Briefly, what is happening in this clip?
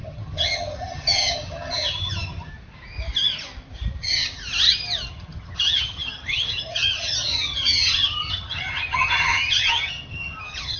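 Busy outdoor bird chorus: many overlapping chirps and short whistled calls.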